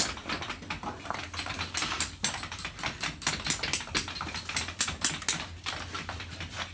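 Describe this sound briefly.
Steel chisels struck by hand mallets on stone.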